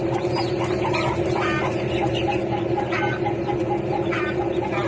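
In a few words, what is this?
chick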